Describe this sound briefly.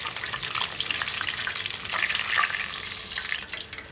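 Pork knuckles deep-frying in a pot of hot oil: a dense, crackling sizzle full of small pops.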